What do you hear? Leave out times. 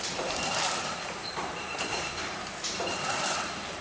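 Medical sterilization pouch bag-making machine running, its feed, seal and cut cycle repeating in a regular rhythm of short mechanical clacks.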